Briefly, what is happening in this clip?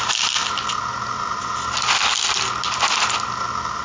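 Handling noise: short rustles and scrapes as a paper food cup and a ceramic bowl are moved about in the hands.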